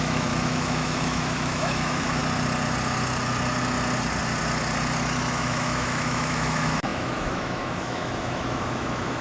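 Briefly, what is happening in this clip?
Engine idling steadily, a low even hum under outdoor background noise.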